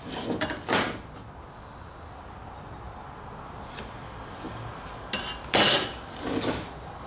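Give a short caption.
A pine board, a steel square and a pencil being handled on a wooden workbench: a series of short scrapes and knocks as the square is set down, lines are drawn and the board is shifted along the bench.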